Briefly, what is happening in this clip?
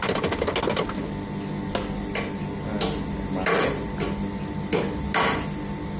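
Hard plastic tricycle parts being handled and pushed together.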